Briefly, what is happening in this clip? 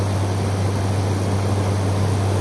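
GE R32 window air conditioner running in cool mode: its Gree compressor hums steadily under the rush of the condenser fan.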